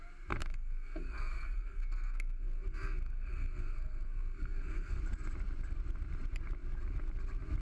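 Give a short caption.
Longboard wheels rolling fast over asphalt, heard from a GoPro mounted on the board, with wind rushing over the microphone.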